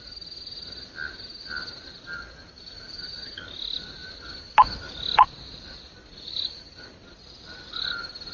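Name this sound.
message notification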